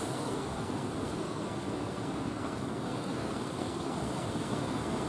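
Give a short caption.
Engine of an outrigger fishing boat running steadily as it crosses the surf, mixed with the wash of breaking waves and wind.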